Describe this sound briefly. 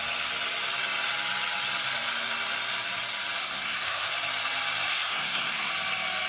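Power tool cutting wood, running steadily.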